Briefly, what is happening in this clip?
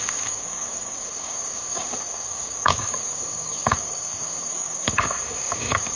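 Steady, high-pitched drone of an insect chorus, with scattered sharp knocks and clicks of handling or wood.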